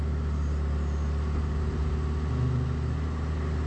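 Bobcat 331 mini excavator's diesel engine running steadily while it works its boom and hydraulics to lift a header, briefly louder about two and a half seconds in.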